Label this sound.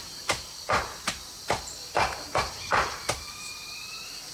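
knife chopping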